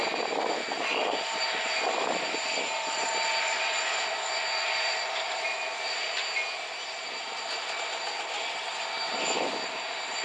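Freight cars rolling slowly past on the rails: a steady rumble of wheels on track carrying faint, steady high-pitched tones, with a few irregular clunks in the first couple of seconds and another near the end.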